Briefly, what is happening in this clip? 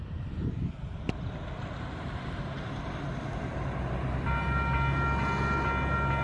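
Approaching KiwiRail DX-class diesel-electric locomotive: a low engine rumble growing steadily louder.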